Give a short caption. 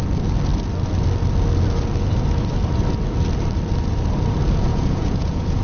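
Airbus A320 cabin noise on final approach: a steady, loud low rumble of engines and airflow, with a faint steady hum above it.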